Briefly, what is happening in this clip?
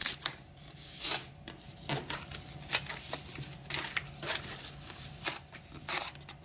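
Fingernails picking at and peeling clear adhesive tape seals off a cardboard watch box: irregular small scratches, crackles and rustles.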